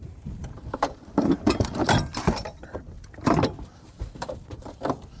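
Clattering knocks and bumps of gear being handled aboard a boat, loudest about two and three and a half seconds in, over a low wind rumble.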